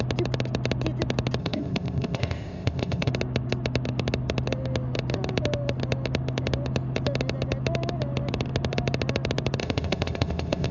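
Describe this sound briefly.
Road and engine noise inside a car cruising at highway speed: a steady drone with a fine rattle running through it.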